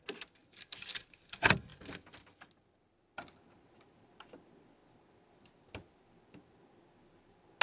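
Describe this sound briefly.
Screwdriver bit turning small screws out of a mechanical keyboard's metal plate and circuit board: irregular sharp metal clicks and scrapes, with short runs of rapid ticking and quiet gaps between them.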